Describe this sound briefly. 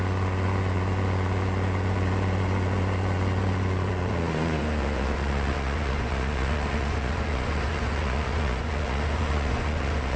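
1999 GMC 3500's 6.5-litre turbo-diesel V8 running steadily under way, heard from beneath the truck with loud road and wind noise.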